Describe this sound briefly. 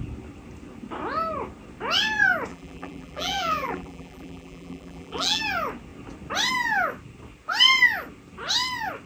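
Young kitten meowing repeatedly.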